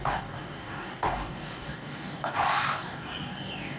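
Chalk on a chalkboard as a word is finished: two sharp taps about a second apart, then a tap and a half-second scrape of chalk about two and a half seconds in, with a faint squeak just after.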